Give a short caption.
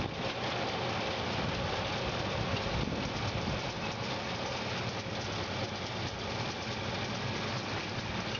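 A tractor engine running steadily under load, pulling a New Holland 658 round baler whose pickup and rollers are taking in hay, heard as a dense, unbroken rush of mechanical noise.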